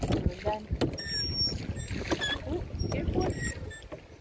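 Small rowing boat under way on a river: wind rumbling on the microphone over splashing water, with a few sharp knocks near the start and about a second in.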